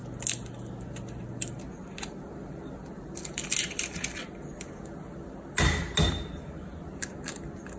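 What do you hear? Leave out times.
Eggs being cracked and their shells pulled apart over a glass bowl, with scattered light clicks and crackles of shell and wooden chopsticks against the glass.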